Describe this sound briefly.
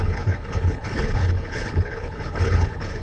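Motorcycle riding along at road speed: the engine runs steadily under wind noise, which buffets the microphone in irregular low rumbles.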